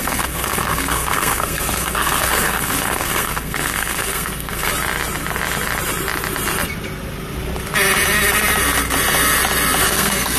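Ford Escape front lower control arm ball joint creaking and crackling as the front wheel is steered back and forth: the squeak of a worn joint whose rubber boot is torn and dried out. The noise breaks off for about a second past the middle, then comes back louder.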